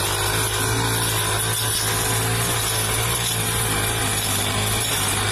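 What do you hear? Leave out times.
Backpack brush cutter's engine running steadily at cutting speed, its pitch wavering slightly as the metal blade slashes through grass and undergrowth.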